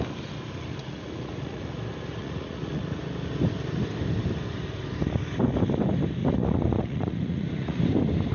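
Motorcycle engine running while riding, with wind buffeting the microphone; the rumble grows louder and rougher about five and a half seconds in.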